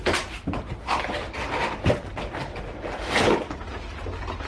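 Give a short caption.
A cardboard box being opened by hand: a series of sharp knocks, scrapes and tearing as the flaps are pulled open.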